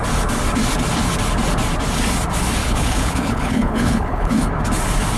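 A cloth damp with white spirit rubbed in repeated strokes along a sanded wooden board: a soft, irregular scrubbing as the surface is wiped clean and degreased before oiling.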